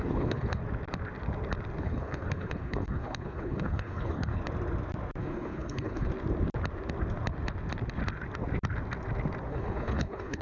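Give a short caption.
Mountain bike ridden over rough ground: steady tyre noise with constant rattling clicks from the bike over bumps, and wind on the microphone.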